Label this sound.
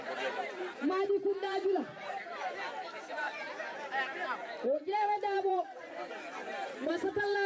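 chanting voice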